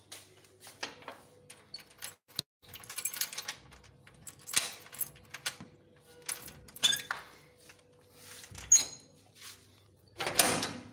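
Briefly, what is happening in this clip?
Handling noise from a phone being carried while it records: irregular clicks, knocks and rustles.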